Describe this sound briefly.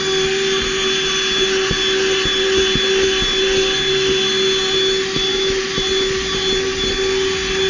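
GoMechanic 12 V handheld car vacuum cleaner running steadily with a constant whining hum, its brush nozzle scrubbing carpet and sucking up sand, with small scattered ticks of grit.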